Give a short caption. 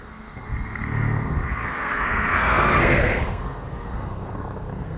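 A car passing close by.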